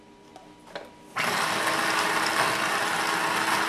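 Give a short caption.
Small electric mini chopper with a glass bowl, chopping fresh parsley.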